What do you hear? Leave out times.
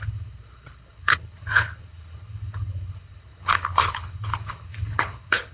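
Slime mixed with clay and foam beads being squeezed and pressed by hand: irregular wet squelches and sharp crackling clicks.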